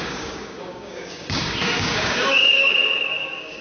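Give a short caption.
Indoor volleyball play in a reverberant gym: players' voices calling out.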